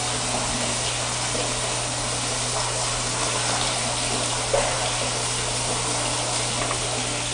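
Treated effluent gushing steadily out of the sample port on an aerobic treatment unit's filter outlet, with the pump forced on to flush debris from the line. A steady low hum runs beneath, and there is a small knock about four and a half seconds in.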